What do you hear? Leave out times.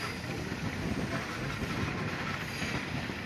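Train wheels running on rails, heard from an open window of a moving passenger train: a steady clatter over the track and points, with thin high wheel squeal on the curves.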